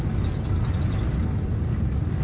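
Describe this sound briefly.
Cabin noise of a Boeing 787 heard from a window seat over the wing. A steady low rumble of the Rolls-Royce Trent 1000 engines at taxi power runs for most of the time.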